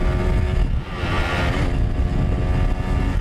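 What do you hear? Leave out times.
Yamaha RX-King's single-cylinder two-stroke engine running under way, its pitch holding, climbing and dropping with throttle and gear changes. Heavy wind rumble on the microphone underneath.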